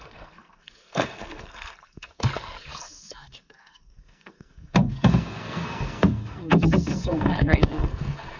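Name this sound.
canoe paddle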